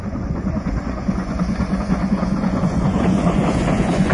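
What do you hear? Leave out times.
Steam-hauled passenger train approaching and passing.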